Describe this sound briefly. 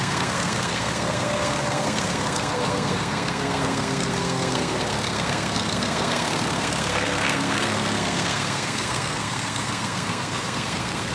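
Van's RV-8 aerobatic aircraft's piston engine and propeller running at display power overhead.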